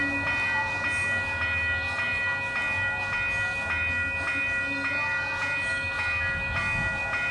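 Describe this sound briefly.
Railroad crossing signal bells ringing in a fast, even repeating pattern over a low rumble from approaching diesel locomotives.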